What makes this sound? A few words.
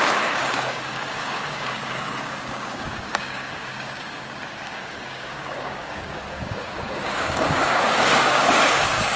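waves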